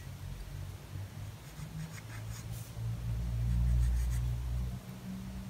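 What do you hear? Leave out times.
Mechanical pencil scratching faintly on drawing paper in short strokes.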